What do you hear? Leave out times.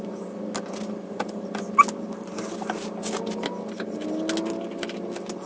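Paper planner pages and sticker sheets being handled: crinkling, rustling and small taps as stickers are peeled off and pressed onto the pages.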